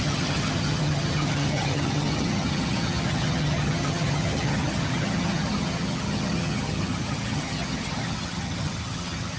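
Road traffic on wet pavement: a semi-trailer truck's engine running as it passes close and pulls away, over a steady hiss of tyres on the rain-soaked road.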